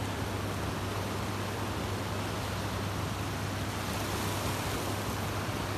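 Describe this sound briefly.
River water rushing over rapids close by: a steady, unbroken wash.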